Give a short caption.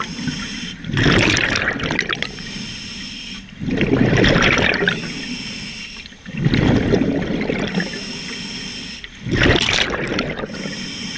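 Scuba diver breathing through a regulator underwater, each breath ending in a loud burst of exhaled bubbles that gurgles out and trails off.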